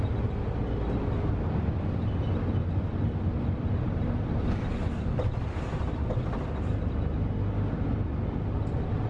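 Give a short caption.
Cabin noise of a 2012 Gillig hybrid bus under way: the Cummins ISL9 diesel drivetrain running with road and tyre noise.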